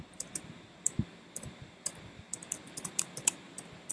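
Computer keyboard being typed on: a run of light, irregular key clicks as a file name is entered.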